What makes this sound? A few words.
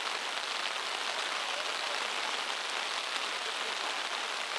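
rain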